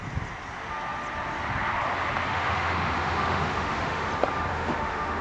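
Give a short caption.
A motor vehicle passing on a road.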